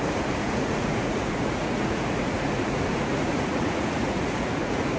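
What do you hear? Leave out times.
Whitewater river rapids rushing over and around boulders: a loud, steady wash of water noise that does not let up.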